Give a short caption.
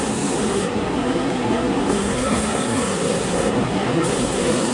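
Airbrush spraying paint.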